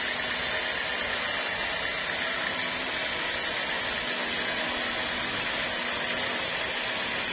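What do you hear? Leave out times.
Home-made vertical bandsaw sawmill running steadily, its band blade cutting lengthwise through a waru gombong log to make planks.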